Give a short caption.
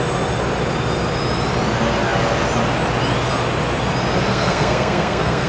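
Scratch-built EPP foam Yak RC plane's motor and propeller whining, the pitch gliding up and down several times as the throttle changes, over a steady low rumble.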